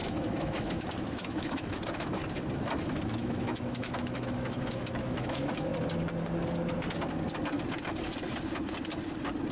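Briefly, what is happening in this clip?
Wind-driven rain beating on a moving car, heard from inside the cabin as a loud steady noise full of fine crackles, over engine and road noise with a low hum that shifts pitch a few times.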